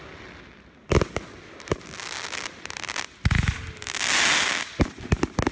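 Fireworks going off: a few sharp bangs, then a louder, deeper boom about three and a half seconds in followed by a long hiss, and a quick run of four bangs near the end.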